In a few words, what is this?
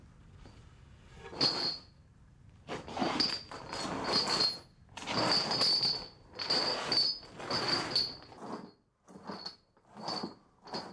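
chains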